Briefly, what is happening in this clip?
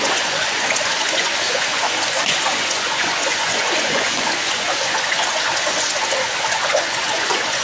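Steady, faint running water of a stream.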